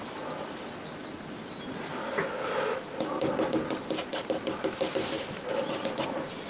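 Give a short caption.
Bristle paintbrush dabbing and scrubbing acrylic paint onto paper: faint, quick taps and scratches in three spells.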